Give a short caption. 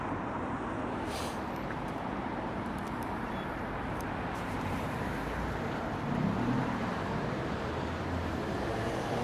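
Steady city road traffic: a continuous wash of cars and other vehicles running by.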